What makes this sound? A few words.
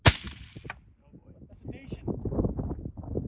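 air rifle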